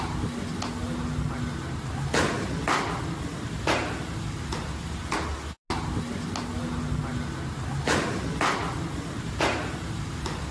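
A pitched baseball smacking into a catcher's mitt: two sharp pops about half a second apart, heard twice as the same short clip repeats, with the sound cutting out briefly between repeats.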